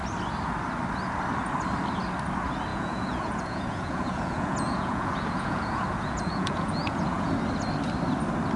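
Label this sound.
birds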